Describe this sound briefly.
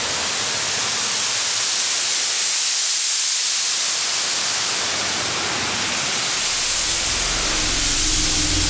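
Desert wind.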